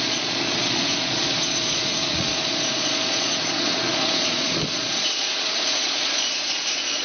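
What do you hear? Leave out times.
Tractor-mounted McConnel circular-saw hedge and branch cutter, its blades spinning steadily and sawing through branches, with the tractor's engine running under it.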